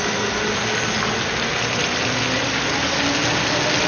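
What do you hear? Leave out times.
Volvo FE Hybrid refuse truck driving slowly past: tyre noise with a faint hum that rises a little in pitch, growing louder as the truck nears and passes.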